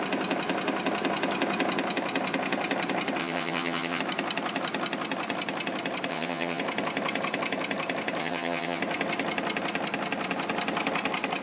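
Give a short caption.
Large home-built Stirling hot-air engine running steadily, its crank and linkage mechanism making a fast, even mechanical clatter. The engine is still too noisy.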